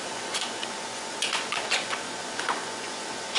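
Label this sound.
computer keyboard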